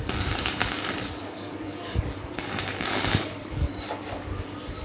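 Stick arc welding: two short bursts of crackling arc as scroll rings are tack-welded to the flat-bar frame of an iron grill, with a steady hum underneath.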